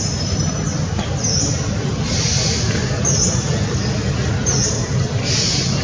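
Forest ambience: short high-pitched chirps repeating about once a second, with two longer hissing buzzes, over a steady low rumble.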